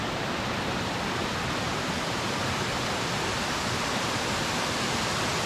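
Waterfall cascading down a rocky stream bed: a steady, even rush of water.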